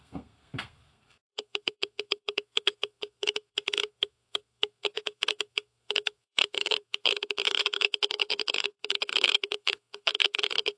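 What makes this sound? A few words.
clicks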